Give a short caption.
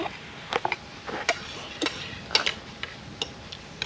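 Metal utensils clinking and scraping against dishes.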